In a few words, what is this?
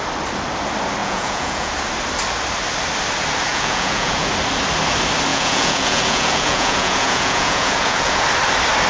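road traffic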